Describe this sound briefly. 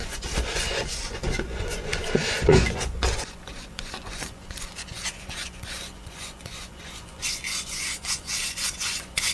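Brushing and rubbing on a metal firefighter's helmet coated in white paste, with scattered small clicks and one sharp knock.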